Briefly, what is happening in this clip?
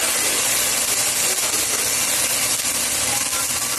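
Pot of cauliflower cheese soup simmering on a gas burner, a steady sizzling hiss.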